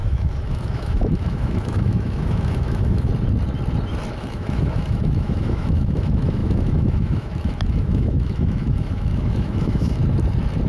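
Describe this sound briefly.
Wind buffeting the microphone on a moving bicycle: a loud, low, gusting noise that rises and falls without a break.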